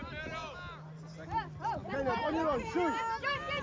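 Overlapping, indistinct calls and chatter of several voices from players and spectators at a youth soccer match. A low steady hum runs under them for about the first two seconds.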